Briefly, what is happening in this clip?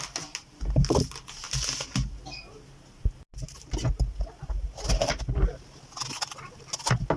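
Plastic cling film crinkling and tearing as it is pulled off a tray of bell peppers.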